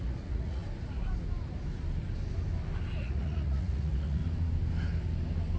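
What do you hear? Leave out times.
City street ambience: a steady low rumble of road traffic and buses, with snatches of passers-by talking.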